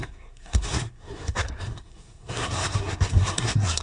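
A plastic trim fastener being twisted out by hand from the felt-covered cover under a VW Touran's glovebox: a scratchy, irregular rubbing of fingers and plastic against the felt, with small clicks.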